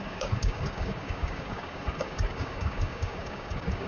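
Computer keyboard keys pressed in quick, irregular succession, a run of light clicks, over a faint steady hiss.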